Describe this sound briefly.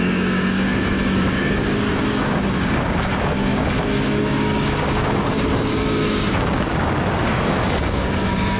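A Can-Am Renegade ATV's V-twin engine running under way, its pitch rising and falling as the throttle changes.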